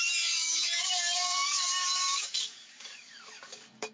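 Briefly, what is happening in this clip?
Galvanized sheet steel dragged across a steel welding table, screeching with a wavering pitch in two long stretches.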